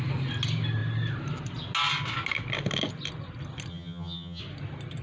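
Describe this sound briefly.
Small metal clinks of a door lock being taken apart by hand: screws and lock parts clink against each other and drop onto a sheet-metal door panel.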